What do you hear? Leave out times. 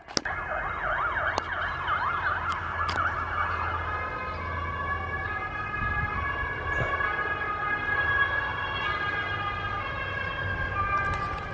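Emergency vehicle siren sounding.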